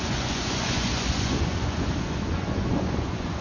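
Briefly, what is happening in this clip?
Ocean surf breaking and foaming over rocks, with wind buffeting the microphone.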